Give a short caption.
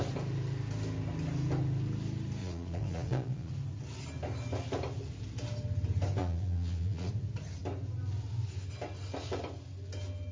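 A metal spatula scrapes and knocks against a steel kadai as ghee-fried rice is stirred, over a steady sizzle from milk just poured onto the hot rice.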